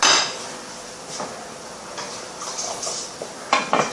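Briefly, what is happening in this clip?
Dishes, pots and utensils clattering in a kitchen: irregular knocks and clinks.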